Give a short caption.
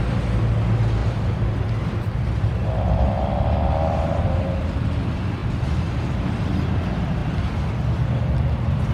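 Double-stack intermodal freight train rolling past on well cars, a steady low rumble of wheels on rail.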